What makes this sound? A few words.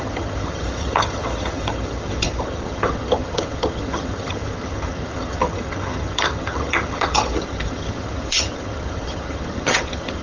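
cordless drill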